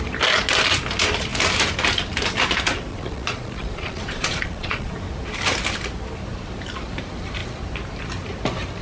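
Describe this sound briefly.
Crunchy Takis rolled tortilla chips being chewed close to the microphone.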